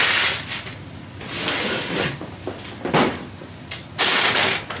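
Handling of toy packaging: rustling of packing material and a boxed figure being moved, with a sharp knock about three seconds in and a louder rustle or scrape near the end.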